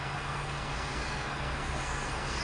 Morning dustmen, Smíchov
Scary sounds woke me up in the morning